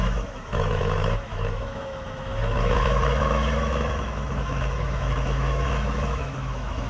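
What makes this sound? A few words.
diesel engine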